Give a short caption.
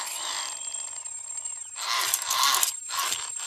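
Tethered high-aspect-ratio carbon-fibre kite wing and its line rushing through the air in figure-eights.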